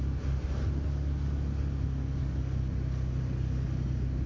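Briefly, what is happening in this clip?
Motorbike engine running at a steady, even speed while riding, with a constant low hum and road noise.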